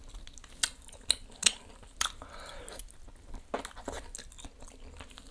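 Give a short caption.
A person chewing and biting tender boiled duck meat, with many small sharp mouth clicks.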